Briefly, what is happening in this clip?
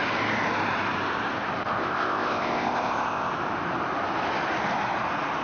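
Vehicles passing on the road.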